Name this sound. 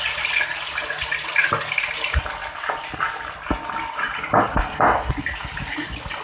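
frying fish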